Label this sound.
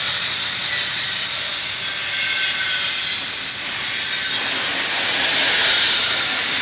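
freight train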